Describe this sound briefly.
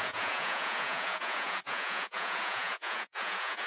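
Loud, steady hissing noise on an action camera's microphone, like friction or wind noise, broken by several sudden, brief dropouts to silence.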